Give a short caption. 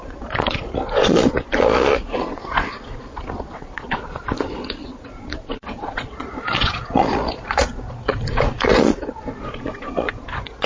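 Close-miked eating sounds: slurps and bites of saucy squid and wide noodles at irregular intervals, with wet chewing between them.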